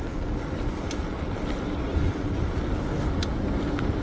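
Wind rushing over the microphone and tyre and road noise from riding a bicycle, with a couple of faint clicks.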